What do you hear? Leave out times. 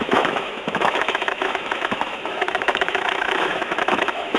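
Wind rushing and buffeting on the microphone, with scattered knocks and crackles.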